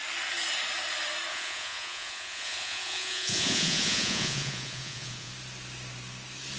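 Electric orbital sander running, then sanding the inside of a cedar-strip canoe hull. About three and a half seconds in, the round pad goes onto the wood and the sound turns louder and harsher.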